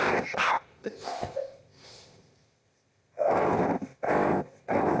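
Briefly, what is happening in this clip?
A bulldog puppy vocalising.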